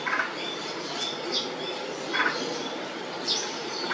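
Small birds chirping: a few brief chirps and thin high whistled notes scattered through, over a steady background hiss.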